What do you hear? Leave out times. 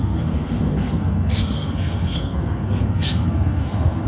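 Steady high-pitched drone of insects.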